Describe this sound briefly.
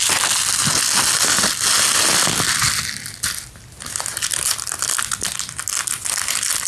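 Paper leaflets and a clear plastic bag handled by hand during a lens unboxing, rustling in bursts separated by short pauses.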